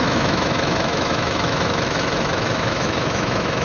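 A pickup truck's engine idling steadily.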